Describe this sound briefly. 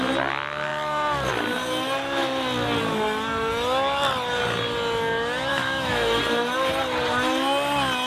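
SAB Goblin 700 nitro RC helicopter's engine running at high revs as the helicopter is pushed through hard aerobatics.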